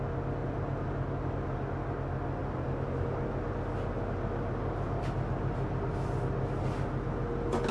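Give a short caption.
Cabin hum of an SKM electric commuter train standing at a platform.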